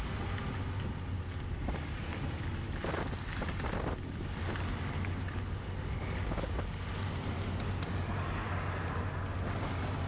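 Mazda Bongo van driving slowly on a wet, puddled road: a steady low engine drone with tyre noise, and a couple of short splashes through puddles about three seconds in.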